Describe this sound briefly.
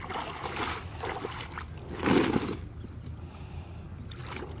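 Shallow river water sloshing and splashing in uneven bursts as someone wades and handles a wooden stake.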